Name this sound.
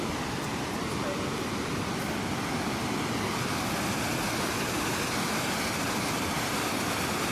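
river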